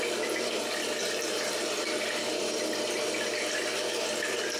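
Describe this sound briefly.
Steady water noise from a reef aquarium's circulation: water trickling and bubbling, with a faint steady pump hum and a few small drips.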